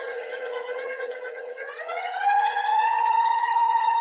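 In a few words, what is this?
stand mixer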